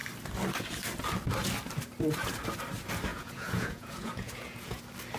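A dog scuffling with a person on a bed: rustling of bedding and fur with scattered soft knocks, the sharpest thump about a second in, and a brief vocal sound a second later.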